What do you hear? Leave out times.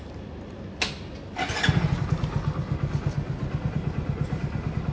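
A click.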